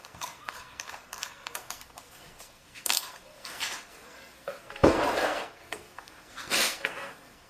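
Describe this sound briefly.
Knocks and clatter as a plywood sheet is handled on a workbench.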